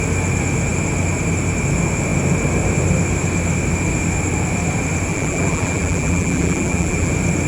Soundscapes > Other
250729 2928 PH Early morning in a calm filipino suburban area
Early morning atmosphere in a calm Filipino suburban area, with fog horn. I made this recording at about 4:00AM, from the terrace of a house located at Santa Monica Heights, which is a costal residential area near Calapan city (oriental Mindoro, Philippines). One can hear the atmosphere of this place early morning, with crickets and other insects chirping, as well as very distant roosters,, fishermen’s motorboats, machineries, cows mowing, dog barking, and more. At #12:10, one can hear clearly the fog horn of a ship leaving the harbour of the city. Recorded in July 2025 with an Olympus LS-P4 and a Rode Stereo videomic X (SVMX). Fade in/out applied in Audacity.
motorboat, rooster, early-morning, soundscape, calm, roosters, dog, breeze, dogs